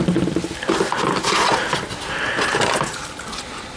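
Handling noise from an Apple laptop power adapter and its cable being lifted out of a packaging tray: rustling and scattered light clicks and knocks, with one sharper knock a little before three seconds in.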